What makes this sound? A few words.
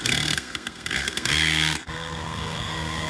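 dirt bike engine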